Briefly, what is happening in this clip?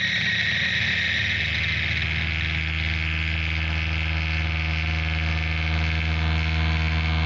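Electric guitar leaning against a Fender amplifier, feeding back through Death By Audio effects into a loud, steady, distorted noise drone.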